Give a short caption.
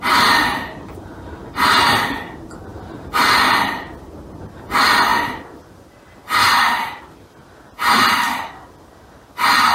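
Bhastrika pranayama (bellows breath).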